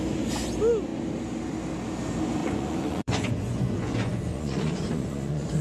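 JCB backhoe loader's diesel engine running steadily while it works. The sound drops out for an instant about halfway through, and after that the engine note is steadier and more prominent.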